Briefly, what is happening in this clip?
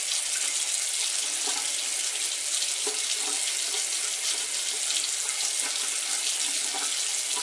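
A water tap running steadily into a sink, an even hiss with no breaks.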